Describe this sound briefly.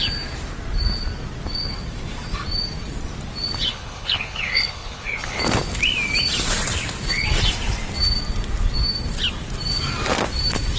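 Birds chirping and calling, with short rising and falling notes.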